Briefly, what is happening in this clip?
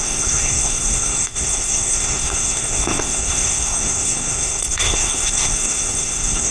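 Steady, high-pitched chorus of forest insects, with a few short sharp clicks.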